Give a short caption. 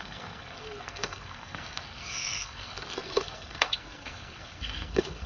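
Spring rolls deep-frying in a wok of hot oil: a steady sizzle and bubbling, the rolls browned and cooked through. A few sharp clicks come from metal tongs against the wok and the plastic colander as rolls are lifted out.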